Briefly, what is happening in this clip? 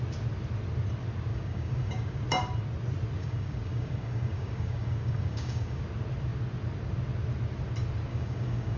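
Steady low machine hum with a few short metallic clinks of tools and parts being handled.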